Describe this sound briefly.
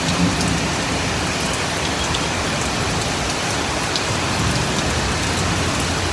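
Heavy rain falling steadily, with sharp drop ticks throughout.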